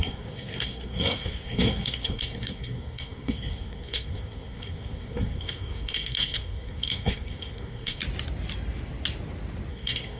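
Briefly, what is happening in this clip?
Camping gear being handled and packed.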